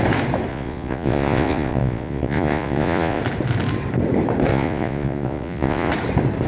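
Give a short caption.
Aerial fireworks going off close by in a continuous barrage.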